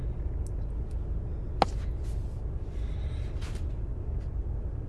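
Steady low rumble of a car heard from inside the cabin, with a few faint clicks and one sharper click about two seconds in.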